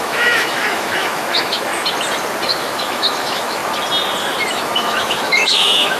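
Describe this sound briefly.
Flock of ducks calling on the water, with scattered short calls and quacks over a steady background hiss.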